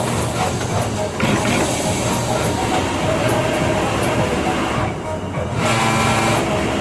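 Pegasus industrial sewing machine running as fabric is fed through it, with a brief drop in level about five seconds in.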